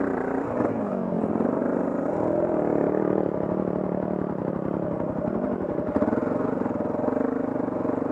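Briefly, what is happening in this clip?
Dirt bike engine running under the rider at low to moderate revs, the pitch rising and falling as the throttle is worked over rough trail.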